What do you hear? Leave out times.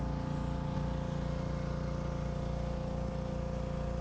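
Gas-engine pressure washers running steadily, with the hiss of high-pressure water spraying onto concrete.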